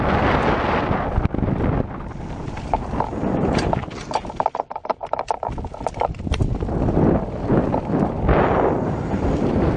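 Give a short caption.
Wind buffeting the microphone of a camera mounted on a descending mountain bike, along with tyre rumble on a dirt trail.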